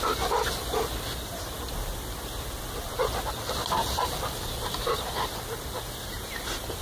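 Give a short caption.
Bernese Mountain Dog and Czechoslovakian Wolfdog puppy at play, panting in short bursts.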